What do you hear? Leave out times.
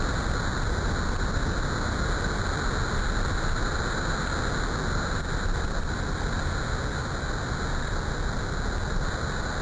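Large storm surf breaking and washing across the shore: a loud, continuous roar of crashing waves and foam.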